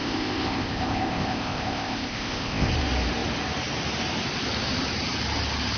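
City street traffic on wet roads: a steady hiss of tyres on wet asphalt with the low engine rumble of passing vehicles, swelling about two and a half seconds in and again near the end.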